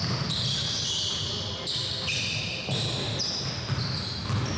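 Basketball game in play in a gym: a basketball bouncing on the court amid a steady hall din.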